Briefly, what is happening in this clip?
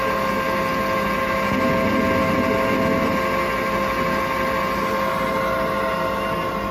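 Epple BS 125 GS metal band saw running free with no workpiece, its speed dial at the top setting.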